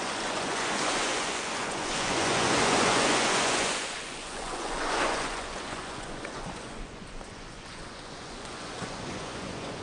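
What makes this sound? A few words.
surf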